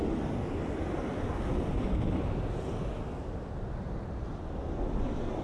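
Rough sea surf washing and breaking against a concrete sea wall, a continuous roar of churning water that swells loudest right at the start and again near the end. Wind rumbles on the microphone.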